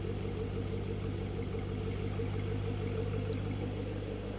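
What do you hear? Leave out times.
2014 Chevrolet Camaro ZL1's supercharged 6.2-litre V8 idling steadily, heard at its dual exhaust tips.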